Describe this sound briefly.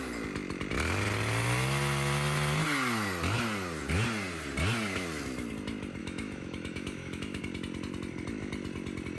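Two-stroke chainsaw bucking brush.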